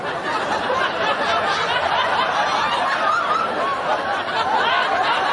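Many people laughing, with chatter mixed in, as a steady, dense wash of voices.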